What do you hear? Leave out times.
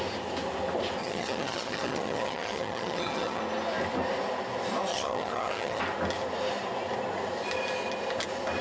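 Tram running along street rails, heard from inside the car.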